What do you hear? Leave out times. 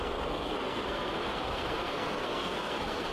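Small sea waves washing onto a sandy beach, a steady wash of surf.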